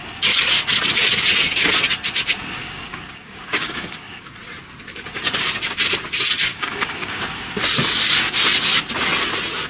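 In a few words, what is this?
angle grinder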